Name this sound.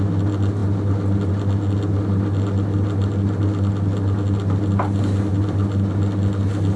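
potter's wheel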